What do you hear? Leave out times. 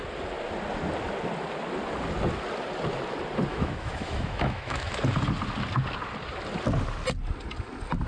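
Fast creek current rushing steadily.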